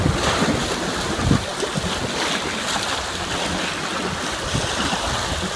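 Wind buffeting the microphone in irregular low gusts over the steady rush of water along the hull of a sailing yacht under way.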